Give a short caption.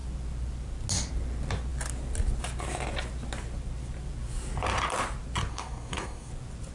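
Plastic Lego plates and bricks clicking as they are handled and pressed together, irregular sharp clicks with a few louder snaps, over a low steady hum.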